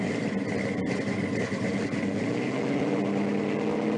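A car engine running loud and steady, with a low, even drone.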